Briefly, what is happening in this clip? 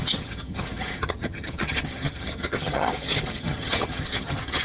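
Clear plastic air-cushion wrapping crinkling and rustling as it is pulled off a cardboard shipping box, with fingernails scraping and picking at the box's taped cardboard edge. It comes as an uneven run of sharp crackles and scratches.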